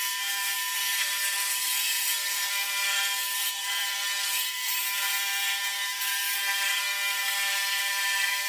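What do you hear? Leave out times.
Electric bench scroll saw running and cutting a wooden board, a steady buzz.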